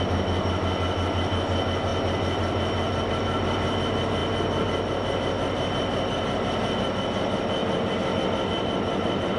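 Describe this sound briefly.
Class 66 diesel locomotive idling: the steady low throb of its two-stroke EMD V12 engine, with a thin steady high whine over it.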